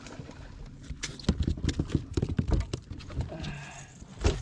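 A landed striped bass flopping on a boat's carpeted deck: a quick, irregular run of thumps and slaps, densest between about one and three seconds in, then a single sharp knock near the end.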